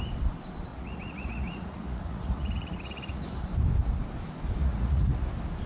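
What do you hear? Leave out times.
Small birds chirping and calling in short, frequent notes over a steady low outdoor rumble.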